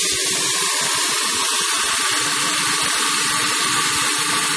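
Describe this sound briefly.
Automatic aluminium-spinning machine running as it forms a kettle body: a loud, steady whirring hiss with a faint constant whine.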